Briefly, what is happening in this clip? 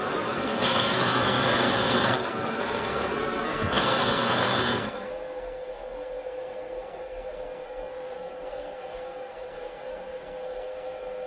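Vertical milling machine with a carbide end mill cutting a flat on a cylinder-cover casting.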